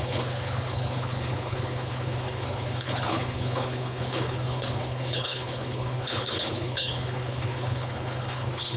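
A metal spoon stirring penne pasta in a metal pot on the stove, with irregular scrapes and clinks against the pot, most of them in the middle of the stretch. A steady low hum runs underneath.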